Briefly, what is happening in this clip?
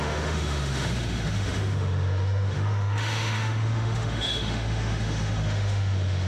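A jeepney's diesel engine running steadily under way, heard from inside the open passenger cabin.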